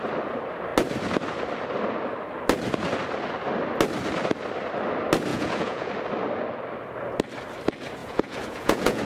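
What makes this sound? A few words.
firework battery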